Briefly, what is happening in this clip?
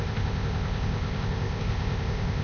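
Polaris side-by-side UTV engines idling steadily while the vehicles sit stopped in a line.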